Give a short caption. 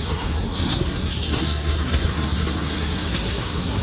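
Small birds chirping over a steady low hum of distant city traffic.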